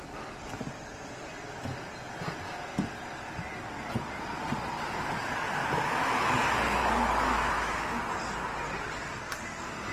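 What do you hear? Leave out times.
Outdoor street ambience.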